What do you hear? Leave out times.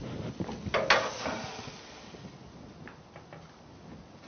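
Metal grill tongs handling a beef steak.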